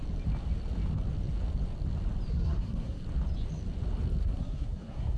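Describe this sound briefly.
Wind buffeting the microphone: a steady, unsettled low rumble.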